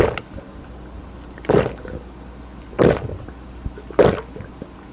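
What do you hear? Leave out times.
A person gulping carbonated cola in big swallows straight from a mug, close up.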